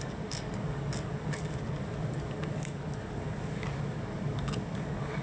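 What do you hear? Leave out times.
Small screwdriver driving screws into a portable radio's plastic case: irregular light clicks and ticks.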